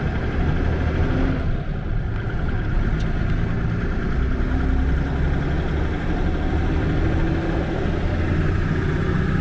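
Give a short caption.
Bus engine running under a steady low rumble, its pitch rising several times as it accelerates, with a thin steady whine for a while mid-way.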